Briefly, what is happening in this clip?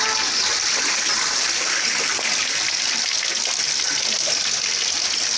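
Water splashing steadily down a small rock waterfall into a pool, a continuous gushing trickle with fine droplet splashes.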